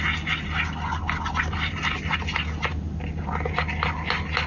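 A small utensil scraping in a miniature steel mixing bowl, then sharp clicks against the bowl, about three or four a second, near the end.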